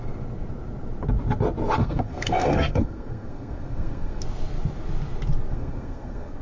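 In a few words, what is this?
car controls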